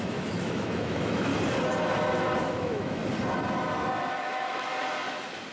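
Double-stack intermodal well cars rolling past at speed, their wheels rumbling over the rails. Long steady tones come and go over the rumble, the first ending in a short downward slide, and the low rumble thins out about three and a half seconds in.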